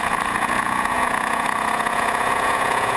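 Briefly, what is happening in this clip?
Suzuki GS500's parallel-twin engine idling.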